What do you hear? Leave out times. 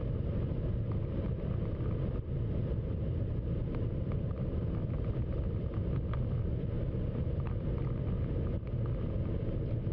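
Opel Vectra A 1.8i's four-cylinder engine running steadily at high revs, heard inside the cabin together with road and wind noise, as the car holds close to its top speed of about 200 km/h.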